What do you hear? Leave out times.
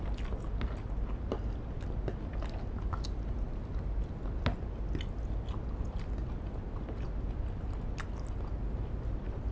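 Two people chewing mouthfuls of spicy fried instant noodles and grilled chicken close to the microphone, with many scattered small clicks from mouths and forks. A low steady hum runs underneath.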